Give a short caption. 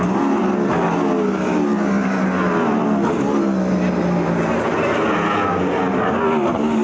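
Several race cars passing at speed on a street circuit, their engine notes overlapping and repeatedly rising and falling in pitch as they come by.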